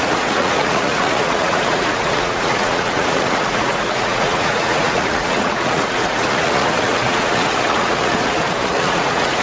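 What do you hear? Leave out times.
Heavy rain heard while riding a scooter through it: a steady, even hiss that never lets up.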